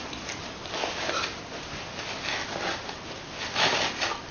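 Soft rustling of woven cloth wrapping being unfolded and handled inside a cardboard box, with a couple of louder rustles near the end.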